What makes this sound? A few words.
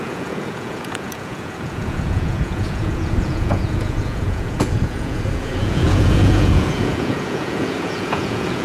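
vehicle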